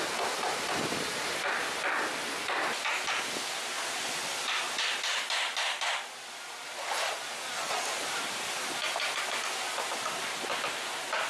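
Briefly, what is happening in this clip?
Hammer striking a wooden frame in quick runs of about four to six blows.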